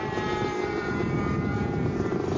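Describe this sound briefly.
Motocross bike's engine running as it is ridden around a grass course, the revs rising and falling repeatedly.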